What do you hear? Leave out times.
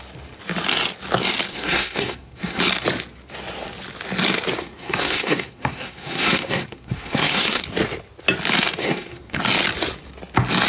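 Hands squeezing clear blue slime, with many small soft clicks and squelches.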